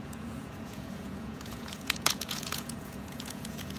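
A small clear plastic medicine bag crinkling as fingers handle it, with a quick cluster of crackles about two seconds in and a few lighter ones near the end.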